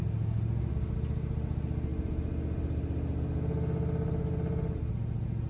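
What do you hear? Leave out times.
Old pickup truck's engine droning at highway cruising speed, heard from inside the cab over tyre and road noise; its pitch shifts a few times.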